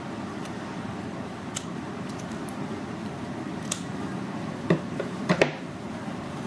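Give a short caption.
Knife clicking and knocking against a chopping board while cutting through mantis shrimp shell: five separate sharp strikes.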